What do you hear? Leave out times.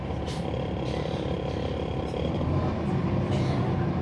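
Cummins ISL9 inline-six diesel of a NABI transit bus, heard from inside the bus, running under load.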